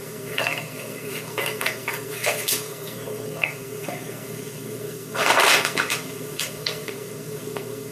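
Small handling noises: a plastic bottle cap being closed, then a plastic zip-top bag holding rice cakes rustling, with one louder crinkle a little past halfway. A steady low hum runs underneath.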